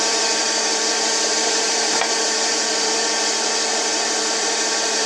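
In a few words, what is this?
jointer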